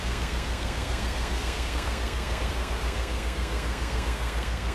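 Boat engine running with a low, rapid, even pulse under a loud steady rush of propeller wash churning the water, as a tender boat manoeuvres alongside a catamaran.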